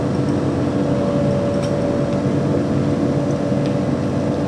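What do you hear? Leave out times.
A steady mechanical hum with a few faint clicks.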